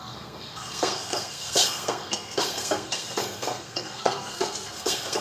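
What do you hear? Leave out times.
Metal spoon stirring sugar and water in a stainless steel saucepan: repeated light, irregular clinks and scrapes of the spoon against the pan as the sugar dissolves into syrup.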